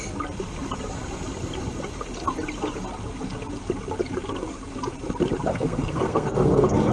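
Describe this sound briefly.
Underwater noise on a scuba dive.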